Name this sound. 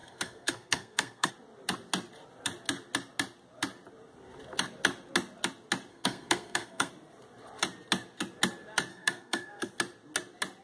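hand tool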